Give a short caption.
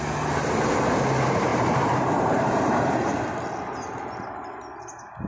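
Passenger train passing over a level crossing.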